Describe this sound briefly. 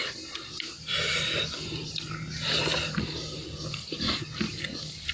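Close-up eating sounds: a man chewing and crunching food taken by hand, with many short crunches and mouth clicks throughout.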